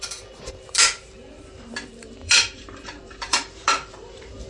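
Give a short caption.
Dishes and pots clattering: a series of sharp, irregularly spaced knocks and clinks.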